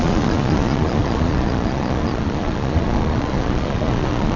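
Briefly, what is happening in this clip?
Demolition excavator working at a distance, its engine running as a steady noisy rumble, with a couple of faint sharp knocks.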